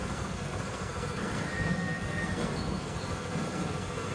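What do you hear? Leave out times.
Paris Métro train rumbling into the station and braking to a stop.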